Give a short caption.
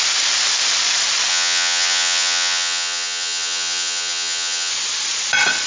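Chicken pieces and bacon-wrapped sausages sizzling steadily on the Silvercrest PD-8919 raclette grill's ribbed plate.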